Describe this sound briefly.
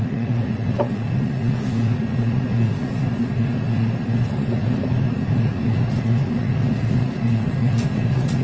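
A steady low mechanical hum from a running motor, with a slight regular pulsing and a few faint clicks over it.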